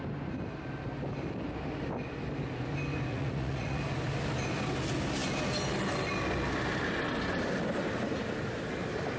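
An EMD F40PHM diesel locomotive slows into a station stop. Its steady low engine drone grows louder about two and a half seconds in as it passes close by, and then bilevel passenger cars roll past with wheel-on-rail rumble. A brief high squeal comes about four and a half to five and a half seconds in.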